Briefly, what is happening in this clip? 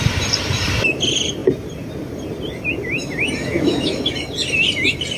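Many small birds chirping in quick, overlapping calls.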